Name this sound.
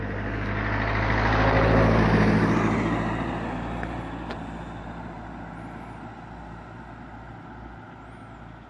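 car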